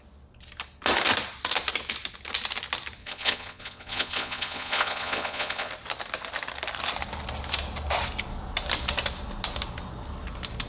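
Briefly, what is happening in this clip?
Parchment paper rustling and crinkling in bursts as it is peeled off and laid back over sheets of rolled-out cookie dough.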